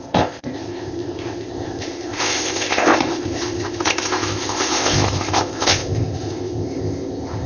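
A single sharp click just under half a second in, then plastic cling film crinkling and crackling as it is peeled off a glass bowl, with several sharp crackles between about 2.1 and 5.5 seconds in, over a faint steady hum.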